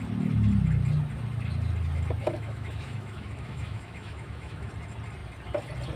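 Kittens purring, a low steady rumble that swells about half a second in and then settles. Two faint short ticks come at about two and a half and five and a half seconds in.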